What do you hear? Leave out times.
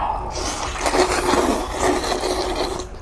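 Person slurping Chongqing xiaomian noodles from a cup of chili broth: two long slurps.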